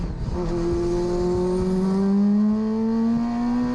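Turbocharged VW Golf 1.8T four-cylinder pulling hard under full throttle, heard from inside the cabin. Its note drops once at an upshift just after the start, then climbs steadily as the car accelerates through the gear.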